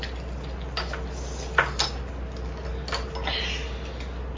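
A few sparse, light clicks and taps of chopsticks against dishes and a sectioned food tray at a meal table, about one every second.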